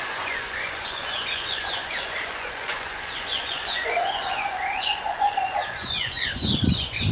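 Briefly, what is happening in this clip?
Small birds chirping and twittering in quick repeated runs.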